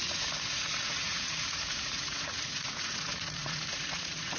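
Beaten duck egg with chopped shallots frying in oil in a non-stick pan: a steady sizzling hiss with scattered small crackles.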